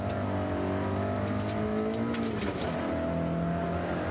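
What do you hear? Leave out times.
Rally car's engine, heard from inside the cabin, running hard at high revs. Its pitch climbs and drops several times as the driver shifts gears and lifts, while gravel clatters against the underside of the car.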